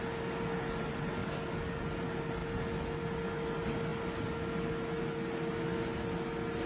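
A steel equalizing (flattening) line running as hot-rolled steel sheet feeds through its rollers: a steady, loud machine din with a constant whine and a few faint ticks.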